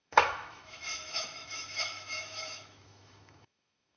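A nonstick frying pan of dry vermicelli being worked on a gas hob while the vermicelli toasts. A sharp knock comes near the start, then the strands rub and scrape against the pan in uneven surges for about three seconds before fading.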